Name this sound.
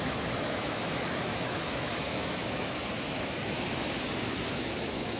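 waterfall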